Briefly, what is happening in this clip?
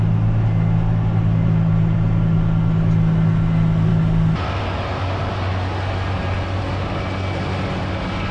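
Tractor engine and PTO-driven New Holland H7450 disc mower-conditioner running steadily under load while mowing triticale, a steady low hum heard inside the tractor cab.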